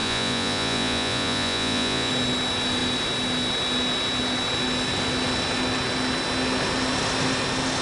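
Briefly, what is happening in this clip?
Twin electric motors and propellers of a My Twin Dream FPV model plane running in flight, heard from the onboard camera as a steady hum over a rushing noise.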